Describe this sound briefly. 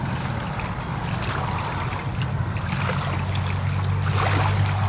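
Speedboat engine humming steadily, with the wash of water churned up around it.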